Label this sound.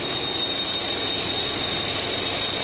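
diesel locomotive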